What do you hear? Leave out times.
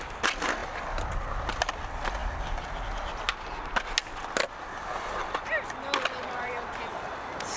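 Skateboards on a concrete skatepark: urethane wheels rolling over the concrete, with repeated sharp pops and board-slap landings scattered through it.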